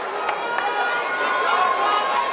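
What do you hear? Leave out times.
Arena crowd murmuring and chattering.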